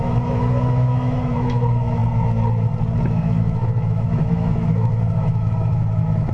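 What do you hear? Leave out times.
Kawasaki Ninja 250's parallel-twin engine heard from on board, held at steady high revs with its pitch swelling and easing a few times with the throttle through the bends, over wind rush.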